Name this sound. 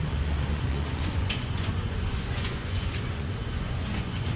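knife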